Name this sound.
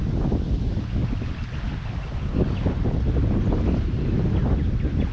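wind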